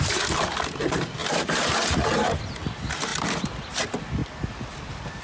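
Wet gravel-and-cement concrete being scraped and scooped from a metal wheelbarrow into a plastic bucket with a hand tool: a dense run of gritty scraping strokes, easing after about two and a half seconds into quieter, scattered scrapes and a few knocks.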